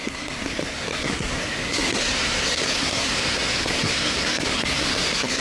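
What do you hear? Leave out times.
Heavy rain falling steadily, with many separate drops striking close to the microphone.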